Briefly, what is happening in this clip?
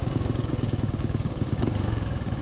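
Small single-cylinder four-stroke engine of a Trailmaster MB200 mini bike running under load on a dirt trail, its note rising and falling with the throttle.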